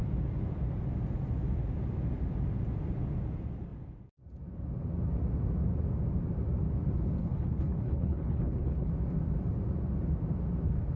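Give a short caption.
Steady road and engine noise heard inside a car's cabin as it drives along a highway.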